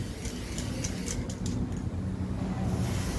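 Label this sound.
spray can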